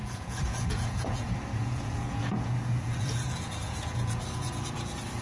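A hand tool scraping as it scores a groove into fresh cement render, with scattered small clicks and one sharp click about two seconds in.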